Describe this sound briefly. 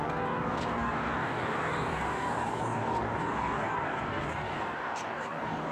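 Low, steady drone of the diesel locomotives on an intermodal freight train, its pitch stepping a few times, mixed with a constant rush of road traffic as several vehicles swish past.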